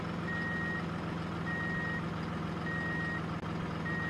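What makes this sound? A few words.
reversing alarm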